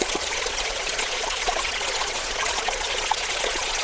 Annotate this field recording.
surely, this newly discovered ancient Artmaniskis mound becomes my favourite place. it is unreachable by cars, so for this reason it is somekind "in wilderness"